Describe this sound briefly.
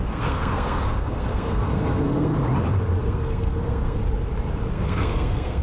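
Road traffic heard from a moving bicycle: cars and trucks passing, with low wind rumble on the microphone, swelling and fading as vehicles go by.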